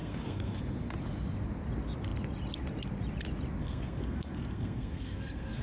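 Steady low rumble of outdoor city background noise, with a few scattered light clicks.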